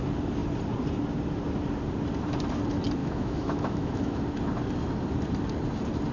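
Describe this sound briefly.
Airliner cabin noise during the approach: a steady rush of engine and airflow noise from an Airbus A340-600 with its four Rolls-Royce Trent 500 engines, with a constant low hum running through it.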